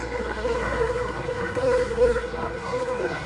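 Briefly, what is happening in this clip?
Amtrak Pacific Surfliner passenger train rolling past and away, its low rumble under a long, steady high-pitched tone that does not break.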